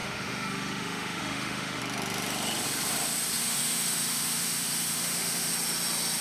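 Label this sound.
sawmill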